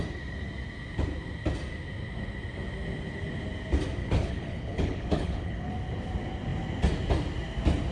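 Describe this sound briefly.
Electric commuter train, with Sendai Airport Railway SAT721 series cars at its rear, pulling out of the station. It gives a steady high electric whine, with a lower tone that slowly rises in pitch as it gathers speed.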